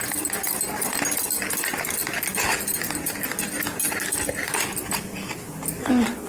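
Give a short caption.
Light rustling and small clicks of hands handling thread and a small cardboard box, winding thread around the box to make tassels.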